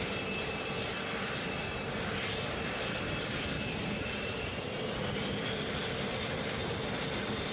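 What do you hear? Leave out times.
Jet aircraft engines running on an aircraft carrier's flight deck.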